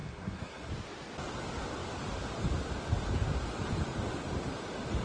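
Wind buffeting the microphone: a steady rushing noise with gusty low rumbles, changing in character about one and a half seconds in.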